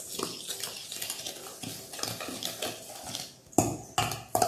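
Wire whisk scraping and clinking against a stainless steel mixing bowl as dry flour and cocoa mix is stirred, with three sharper clinks of the whisk on the bowl near the end.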